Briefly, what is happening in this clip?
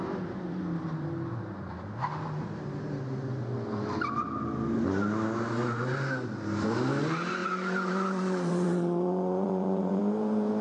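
Peugeot 106 rally car's four-cylinder engine being driven hard, its revs climbing and falling back over and over as it accelerates, shifts and lifts for the corners of the course.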